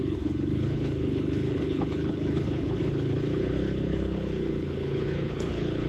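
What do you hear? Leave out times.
Off-road four-wheeler engine running hard under throttle, its revs rising and falling repeatedly as the throttle is worked.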